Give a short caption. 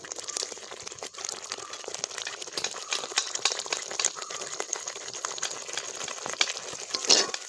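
Thick red masala gravy sizzling as it fries in a metal kadai, with a steel spoon stirring and scraping the pan.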